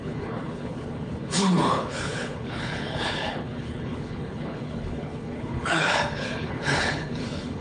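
Heavy, gasping breaths from a man straining through barbell back squats: a loud breath about one and a half seconds in and another about six seconds in, each followed by a couple of shorter, softer breaths.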